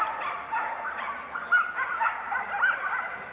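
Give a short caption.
Many dogs barking and yipping over one another in quick, high, overlapping calls.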